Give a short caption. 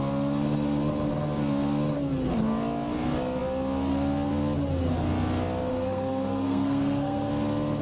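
Opel Kadett 2.0e rally car's four-cylinder engine, heard from inside the cabin, revving up through the gears with a drop in pitch at each shift.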